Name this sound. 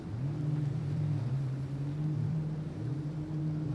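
outboard motor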